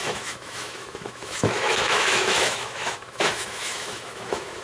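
Hands rustling and scraping through packing paper and cardboard inside a shipping box, with a couple of soft knocks as the box is handled.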